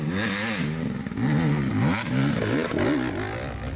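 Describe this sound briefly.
Off-road dirt bike engine heard from the rider's helmet, revving up and down rapidly over rough trail with some rattling.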